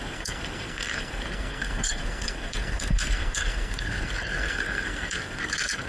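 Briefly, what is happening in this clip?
Metal zipline hardware, carabiners and a trolley, clinking and clicking as it is handled and clipped onto the steel cable, with scattered sharp clicks over a faint steady hiss.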